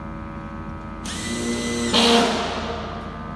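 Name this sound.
vacuum lifter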